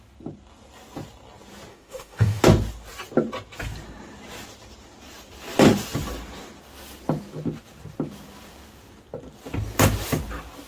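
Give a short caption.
Cardboard box being slit open with a knife and unpacked: scattered knocks and clicks.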